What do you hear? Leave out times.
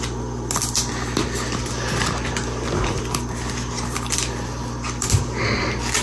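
Soft, scattered clicks and taps of baseball trading cards being handled and flipped through.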